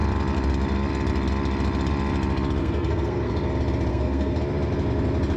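Bolat Atak 570 brushcutter's two-stroke engine running at a steady speed, then dying near the end when the repaired stop switch on the handle is pressed. The switch now shuts the engine off as it should.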